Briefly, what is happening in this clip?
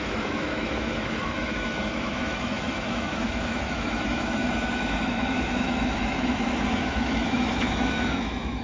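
엄선 robot vacuum cleaner running steadily as it drives itself back to its charging dock.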